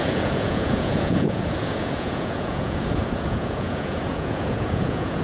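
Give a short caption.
Sea waves washing against a rock and concrete-tetrapod breakwater, with wind buffeting the microphone.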